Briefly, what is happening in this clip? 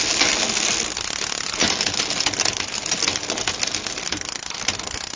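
Bicycle drivetrain: the chain running over an 8-speed rear cassette and through a Shimano Alivio rear derailleur as the cranks are turned, a fast, even clicking while the gears are shifted down the cassette.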